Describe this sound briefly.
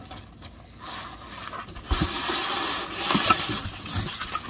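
Rustling and scraping of packing material as a plastic G.I. Joe Havoc toy vehicle is unwrapped from a white sheet and lifted out of a cardboard box.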